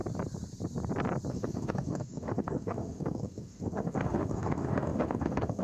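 Strong wind buffeting the microphone in uneven gusts, a loud low rumble over the rustle of tall grass.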